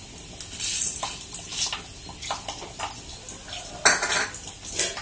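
A metal spoon clinking and scraping against a small bowl and the rim of a kadai as tempering spices (urad dal, mustard seeds, cumin, dried red chillies, curry leaves) are tipped into the oil. The clinks come irregularly, the loudest about four seconds in.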